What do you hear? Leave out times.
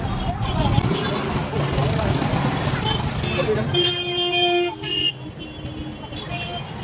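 Street traffic and crowd noise.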